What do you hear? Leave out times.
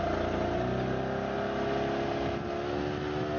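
A small boat's motor running at steady cruising speed, with a stack of steady tones.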